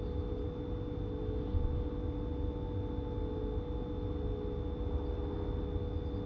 Berlin Wall of Sound, Factory Oderstr-Teltow 080909
Teltow, Germany